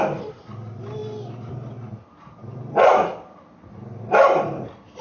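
A dog barking four times, in single sharp barks spaced a second or more apart.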